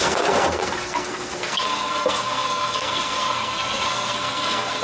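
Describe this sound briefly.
A slab of freshly cut puffed-grain bars being tipped off a tray onto a wire rack.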